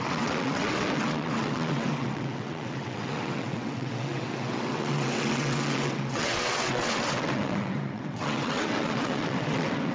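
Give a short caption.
Monster truck engine revving in repeated hard bursts of throttle, its pitch rising and falling.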